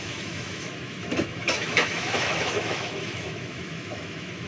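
Washing up at a kitchen sink: a few clinks of dishes and utensils about one and a half seconds in, with a spell of water splashing, over a steady low hum.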